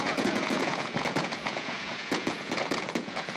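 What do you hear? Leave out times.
Fireworks display going off: a dense, continuous run of sharp cracks and pops in quick succession.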